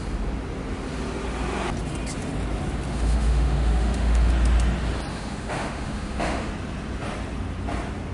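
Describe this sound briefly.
Plastic wrapping crinkling and rustling as it is peeled off a can of airsoft green gas, with a few short handling knocks, over a steady low rumble.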